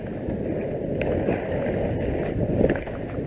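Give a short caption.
Skis sliding and scraping over hard-packed snow on a downhill run, heard from a camera worn by the skier, with a few short sharp clicks.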